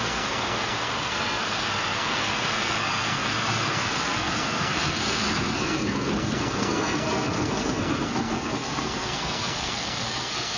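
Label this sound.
interurban car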